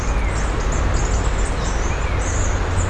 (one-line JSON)
{"title": "Kerkerbachtal, Hofen, Runkel, Deutschland - forest ambience, Kerkerbach river sound", "date": "2022-02-07 13:35:00", "description": "Kerkerbachtal between villages Hofen and Eschenau, late Winter, early spring birds, sound of the Kerkerbach creek\n(Sony PCM D50, Primo EM272)", "latitude": "50.43", "longitude": "8.17", "altitude": "181", "timezone": "Europe/Berlin"}